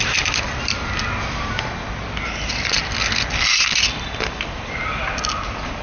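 A cat crunching dry kibble from a plastic plate, with irregular small clicks of pellets against the plate and a louder rattle of clustered clicks about halfway through.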